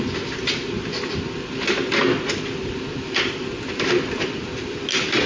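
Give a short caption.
Irregular hard plastic knocks and clicks as the radiator cooling-fan assembly is worked and pushed into place by hand.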